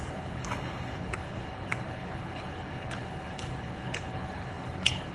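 Close-up chewing of a mouthful of fried sausage, with soft wet mouth clicks coming regularly a little under twice a second and one louder click near the end, over a low steady hum.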